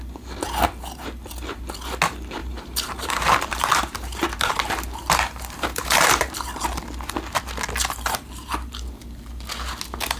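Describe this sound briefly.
Biting and chewing of refrozen blended powdery ice: irregular crisp crunches as chunks break off.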